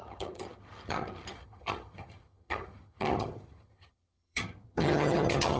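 A string of short metallic knocks and clunks as a steel mounting plate is worked loose from a truck's sheet-metal firewall, then a louder rattling clatter about a second long near the end.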